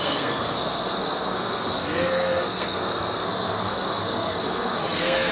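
Crickets trilling steadily in a high night chorus, with a brief faint call about two seconds in and again near the end.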